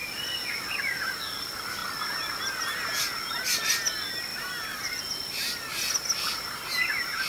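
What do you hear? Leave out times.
Dawn chorus in the Selous bush in Tanzania: many birds calling and singing over one another, above a steady high-pitched insect trill.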